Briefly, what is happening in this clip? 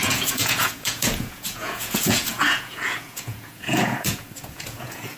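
Small dog growling in play in irregular bursts as it bites and tugs at a plush slipper on a person's foot. Sharp clicks run through it, from its claws on the hardwood floor.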